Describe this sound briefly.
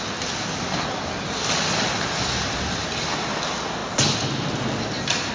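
Ice hockey play on a rink: skate blades scraping the ice, with scattered clicks of sticks and puck.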